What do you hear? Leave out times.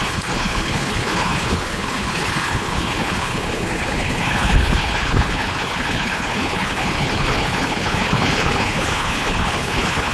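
Strong storm wind rushing over the microphone in a steady loud hiss.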